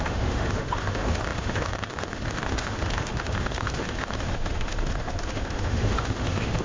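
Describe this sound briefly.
Steady, unbroken water noise like heavy rain, dense across the whole range with a strong low rumble.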